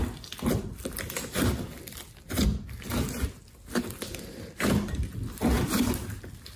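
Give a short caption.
Hands squeezing, stretching and folding a big mass of glossy slime mixed with clay and glitter.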